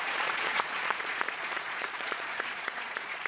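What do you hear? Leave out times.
Audience applauding, the applause dying away and thinning out into scattered separate claps.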